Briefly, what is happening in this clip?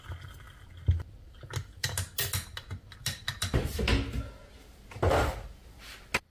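Metal teaspoon clinking against a glass mug while hot chocolate is stirred.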